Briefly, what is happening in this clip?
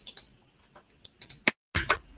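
Scattered clicks from a computer mouse and keyboard.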